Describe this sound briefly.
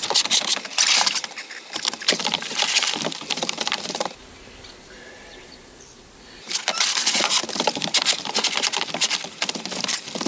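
A thick, foam-and-felt-backed vinyl floor sheet is unrolled, dragged and flexed over a plywood floor, giving a dense run of rustles, scrapes and knocks.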